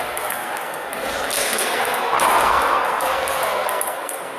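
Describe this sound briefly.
Table tennis balls clicking off paddles and tables in quick, irregular strikes during rallies, over the echoing murmur of a sports hall.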